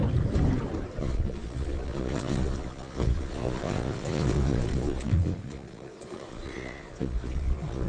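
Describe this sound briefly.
Wind buffeting the microphone, with water slapping and sloshing against a boat's hull at sea; the loudness rises and falls in gusts.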